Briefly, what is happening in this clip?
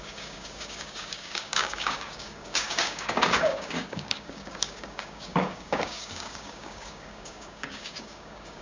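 Groceries being unpacked from a reusable shopping bag onto a counter: the bag and plastic packaging rustle and crinkle, with scattered dull knocks as items such as a plastic egg carton and plastic bottles are set down.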